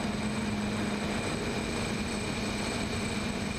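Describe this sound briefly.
DJI Flame Wheel F550 hexacopter's electric motors and propellers whirring steadily with rushing wind, heard from the camera on board. The pitch shifts a little now and then as the throttle changes.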